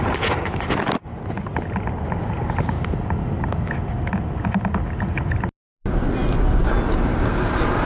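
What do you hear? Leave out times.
Outdoor ambience in edited pieces.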